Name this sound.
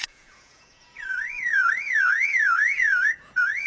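lyrebird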